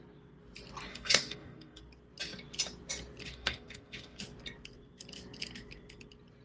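A hand tool tightens a cover bolt, making a run of short metal clicks at about four a second from about two and a half seconds in, after a few separate clicks and clinks.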